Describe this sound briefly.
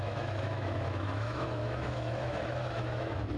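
Several dirt-track crate race cars with GM 602 crate V8 engines running laps around the oval together. Their engine notes overlap and rise and fall in pitch as the cars go round.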